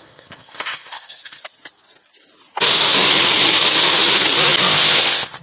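A petrol line trimmer runs at full throttle through brush for about two and a half seconds, starting and stopping abruptly. Before it, rake tines scrape and click over dirt and debris.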